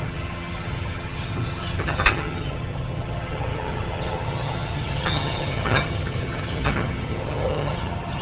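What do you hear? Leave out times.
Hydraulic excavator's diesel engine running steadily under working load as it digs mud out of a ditch.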